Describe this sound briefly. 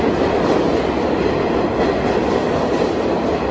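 Pullman Standard R46 subway train running along an underground platform.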